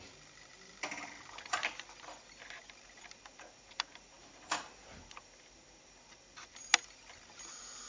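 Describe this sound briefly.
An automatic record turntable returning its tonearm after the record ends: a series of sharp mechanical clicks and clunks as the arm lifts and swings back to its rest.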